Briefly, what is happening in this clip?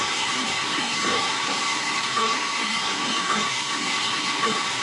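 Electric food processor motor running steadily as it beats a cake batter.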